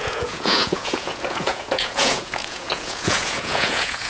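Paper tissue rustling and crinkling as it is handled and pressed to the mouth, with a few soft knocks in between.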